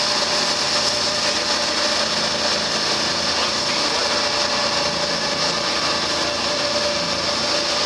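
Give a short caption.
Twin diesel engines of a 44 ft motor lifeboat running steadily under way at speed, a constant pitched whine over the rush of water from the wake.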